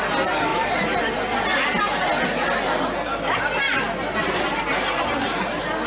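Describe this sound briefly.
Many people chatting at once in a large hall: a steady hum of overlapping conversation with no single voice standing out.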